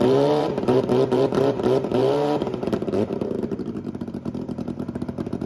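Vintage Mercury KB two-man chainsaw's two-stroke engine running, revved in repeated short blips about once a second, then settling to a steady idle about two and a half seconds in.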